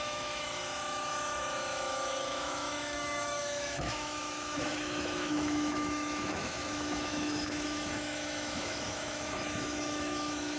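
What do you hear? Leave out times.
Hydraulic power unit of a lift-chamber textile baler running with a steady hum while the baling chamber rises off the bale.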